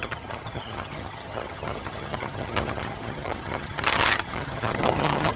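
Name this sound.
wind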